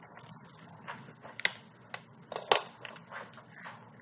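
Scattered light clicks and knocks of kitchen handling: a cooked spaghetti squash half moved with metal tongs and set down on a wooden cutting board, the sharpest knock a little past halfway.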